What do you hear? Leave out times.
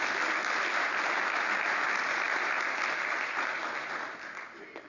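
Audience applauding a speaker's introduction.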